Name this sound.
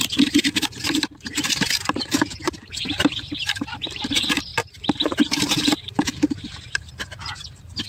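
bamboo sawing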